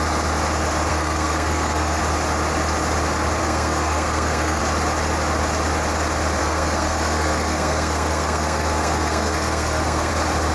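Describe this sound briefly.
Tractor-driven New Malwa thresher running while threshing pearl millet (bajra) heads.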